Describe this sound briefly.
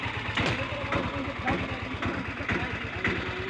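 Auto-rickshaw engine idling with a steady, even beat, with voices talking over it.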